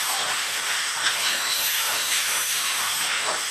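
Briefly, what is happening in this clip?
Steady hiss of factory machinery from an automated solar-cell layup line, with faint high-pitched whines that come and go and scattered light clicks.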